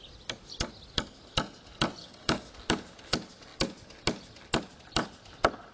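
Hammer driving a long nail into a hard birch log: a steady run of sharp blows about two a second, starting about half a second in.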